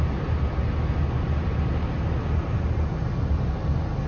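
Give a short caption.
Cabin noise of a Translink NIR Class 3000 diesel multiple unit on the move: a steady low rumble from the running train, with a faint steady whine above it.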